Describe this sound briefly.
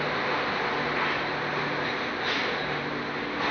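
Passenger train coach rolling slowly into a station platform, heard from inside through an open window.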